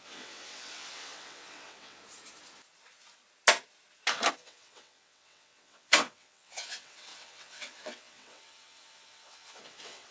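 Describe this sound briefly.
A wooden board and clamps being handled on a workbench.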